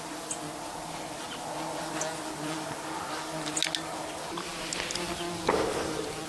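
Horseflies buzzing around close by, a steady low hum. Two quick sharp clicks about three and a half seconds in, and a softer knock near the end.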